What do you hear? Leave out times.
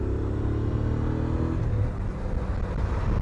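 A motor vehicle engine accelerating.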